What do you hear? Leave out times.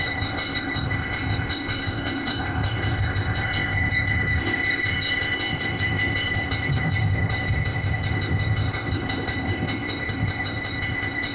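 The two mechanical bells of a Dutch AHOB level crossing ringing continuously in rapid even strokes, the crossing's warning that a train is coming.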